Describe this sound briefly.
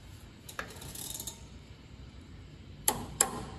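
Hammer tapping a steel pin into an Allis-Chalmers three-point lift linkage: a few light clicks as the pin is set by hand.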